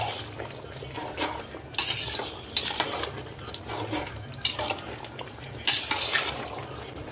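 A metal spoon stirring and scraping around a metal pot of mutton cooking in masala, in irregular strokes, over a low steady hum.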